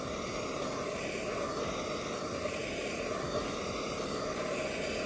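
Hand-held gas torch flame burning steadily with an even rushing sound, preheating the fuel generator of a vintage Coleman pressure stove before lighting.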